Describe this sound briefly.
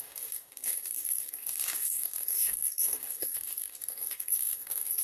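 Foil Pokémon booster pack wrapper crinkling and tearing as it is ripped open by hand.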